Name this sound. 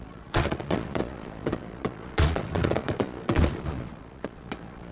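fireworks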